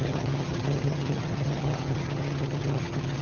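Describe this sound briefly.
Drag race car engine idling loudly and steadily, heard from inside the cockpit.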